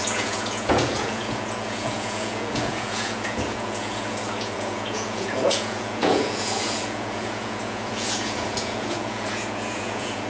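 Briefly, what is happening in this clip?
Whey splashing and dripping while fresh sheep's-milk curd is squeezed by hand in plastic cheese moulds and a drained cheese is lifted out, with wet handling noises. A few short sharp knocks are heard, and a steady low hum runs underneath.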